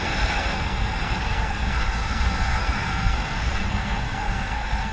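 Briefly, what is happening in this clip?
Wind buffeting the microphone of an action camera on a moving motorcycle, a constant rumble over the steady drone of the bike's engine and road noise.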